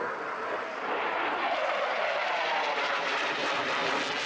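Loud jet noise from an F-35 Lightning II's single Pratt & Whitney F135 afterburning turbofan as it flies a display manoeuvre overhead, with a tone that falls in pitch about one and a half seconds in.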